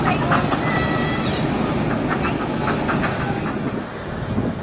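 Miniature ride-on steam locomotive running past with its passenger cars, a steady steam hiss and a run of irregular clicks from the train. About four seconds in the hiss cuts off and the sound drops to a quieter open-air background with voices.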